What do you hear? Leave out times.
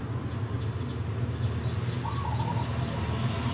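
Steady low background hum.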